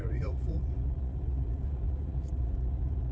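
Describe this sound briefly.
Steady low rumble of engine and road noise inside a Toyota Fortuner's cabin while it drives along.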